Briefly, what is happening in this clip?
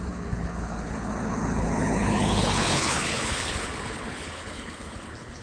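A vehicle passing by.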